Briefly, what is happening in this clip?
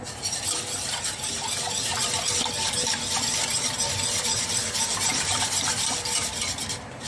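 A hand whisk stirring a milk-and-flour pudding mixture in a stainless steel pot, scraping and clinking against the metal.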